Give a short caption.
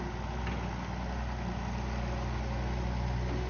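Diesel engine of a pontoon-mounted Kobelco excavator running steadily, with a few short knocks now and then.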